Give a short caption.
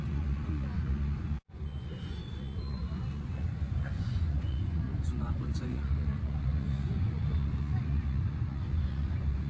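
Steady low rumble with faint, indistinct voices of people talking in the background.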